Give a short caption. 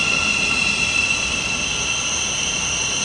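Class 717 electric multiple units running through the station: a steady rail rumble with high, ringing squeal tones held throughout.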